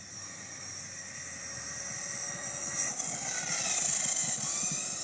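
High RC car motor whining, growing louder as the car approaches and passing close about three and a half seconds in, its pitch falling as it goes by.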